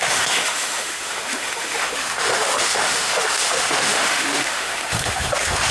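A river runs over shallows while a hooked trout splashes and thrashes at the surface, with scattered sharp clicks and splashes; the sharpest comes about half a second in. A low rumble comes in near the end.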